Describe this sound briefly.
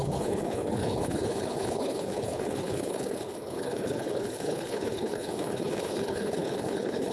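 A steady machine drone with several faint high whining tones, and a few low thuds here and there.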